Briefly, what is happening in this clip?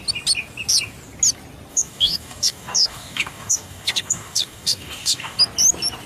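Orange-headed thrush (kemade) singing: a busy run of short, high, sharp chirps and whistles, over a buzzy trill that comes and goes in stretches.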